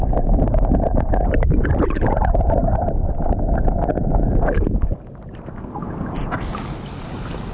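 Wind buffeting the microphone: a heavy low rumble with scattered knocks, which drops away about four and a half seconds in to a quieter, steady rushing hiss.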